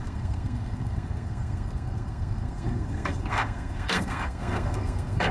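A few sharp knocks and clatters, the loudest a little after four seconds in, over a low steady rumble.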